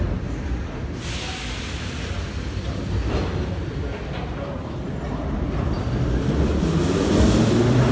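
Em-series (81-501/502/503) metro train starting to pull out of the station. A sudden hiss comes about one and a half seconds in; then the traction motors' whine rises in pitch and grows louder as the train speeds up.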